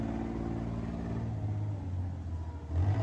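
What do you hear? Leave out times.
Compact farm loader's engine running under load while it pushes slurry with a scraper blade, its engine speed rising and falling several times as the driver works the throttle.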